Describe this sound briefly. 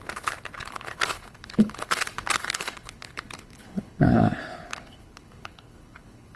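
Plastic Rubik's Cube layers being turned quickly by hand: a run of rapid clicks and rattles.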